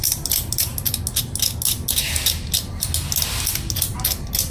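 Screwdriver working a screw in the sheet-metal battery compartment of a 3 kVA UPS, giving a rapid, irregular run of sharp clicks while the battery pack is being freed for removal.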